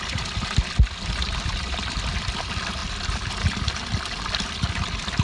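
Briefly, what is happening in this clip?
Spring water pouring steadily from a pipe onto rocks, a continuous splashing trickle.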